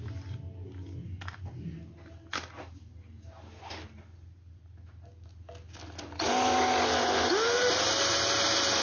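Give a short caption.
Cordless drill with a 3/16-inch bit boring into the metal deck between the cylinder bores of a two-cylinder air compressor pump.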